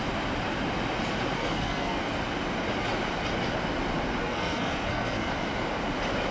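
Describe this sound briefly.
Loaded container wagons of a long freight train rolling past at speed on the fast line. A steady rumble of steel wheels on rail, with faint clicks scattered through it.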